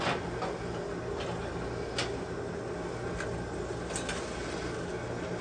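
A few sharp clicks and clinks of a metal jar lifter against a glass canning jar as a jar of orange juice is lifted out of the hot water bath canner and set down on a towel, over a steady low hum.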